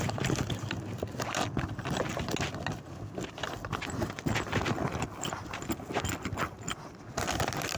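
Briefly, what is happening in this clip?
High-heeled shoes clicking on hard pavement in slow, irregular steps.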